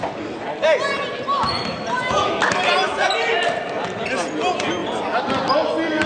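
A basketball being dribbled on a hardwood gym floor, with repeated bounces echoing in the large hall, among short squeaks of sneakers on the court and players' voices.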